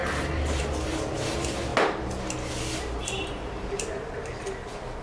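Barber's scissors snipping through a long beard: sharp metallic clicks, the loudest about two seconds in, with fainter snips after.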